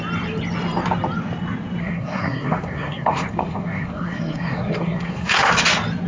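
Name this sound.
chickens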